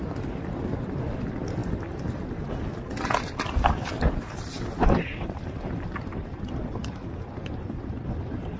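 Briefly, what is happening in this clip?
Racehorse galloping on turf, its hoofbeats under steady wind noise on the jockey's camera microphone.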